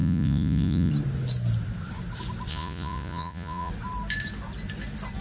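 Birds calling around the farmyard: short rising chirps every second or two, and a run of about seven quick even notes about two seconds in. A steady low drone, the loudest sound at first, stops about a second in.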